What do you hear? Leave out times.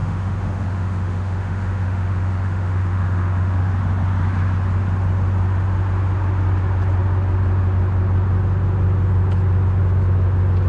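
2012 Ford F-250 Super Duty pickup's engine idling steadily, a low even hum.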